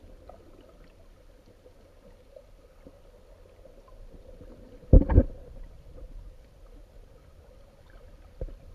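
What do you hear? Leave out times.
Underwater ambience picked up by a camera held below the surface in shallow water: a steady muffled rush with a faint hum.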